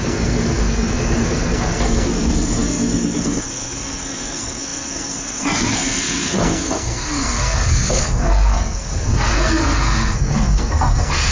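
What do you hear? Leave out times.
DMG MORI CTX beta 1250 TC turn-mill centre running, with a steady machine hum.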